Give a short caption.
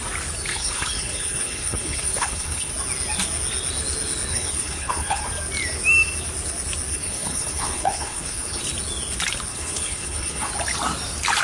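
Wet squelches and splashes from a hand groping about in a flooded mud hole, short and irregular. Birds call now and then, over a steady high-pitched hum.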